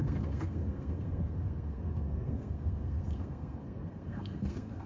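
Car driving slowly over a rough dirt track, heard from inside the cabin: a steady low rumble of engine and tyres, with a few sharp knocks and rattles from the uneven ground.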